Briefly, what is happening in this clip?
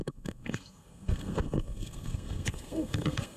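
A hooked pike splashing and thrashing at the water's surface as it is reeled to the dock and lifted out.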